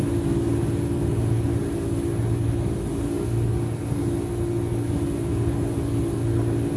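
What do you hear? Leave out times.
Sea Rayder F16's Sportjet jet-drive engine running at a steady part throttle, holding the boat at about 20 mph.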